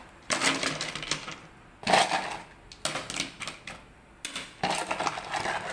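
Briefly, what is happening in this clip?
Smooth river stones clattering into plastic flower pots as they are dropped and arranged by hand, in irregular runs of sharp clacks.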